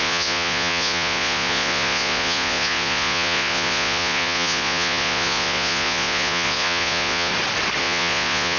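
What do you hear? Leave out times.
Steady rain falling on forest foliage: an even hiss with many scattered drops ticking close by.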